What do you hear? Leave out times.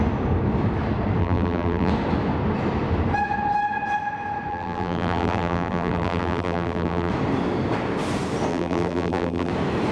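New York City subway R33/R127 refuse train running through the station, its wheels rumbling and clattering steadily.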